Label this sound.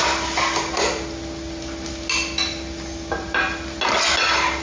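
spatula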